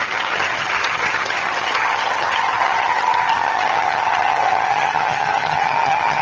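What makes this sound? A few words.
applause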